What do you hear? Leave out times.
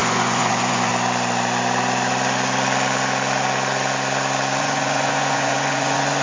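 Ford Explorer's V6 engine held at high revs through a burnout, with the rear tyre spinning and smoking on the pavement.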